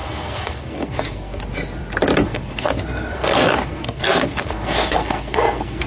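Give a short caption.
Rubber radiator hose being twisted and worked off its outlet by hand, with repeated short scraping and rubbing strokes that come in quick runs.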